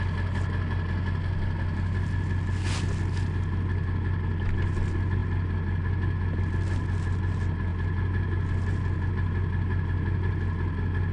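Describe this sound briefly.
Pickup truck engine idling with a steady low hum, with scattered knocks and scrapes from loading the buck into the truck bed.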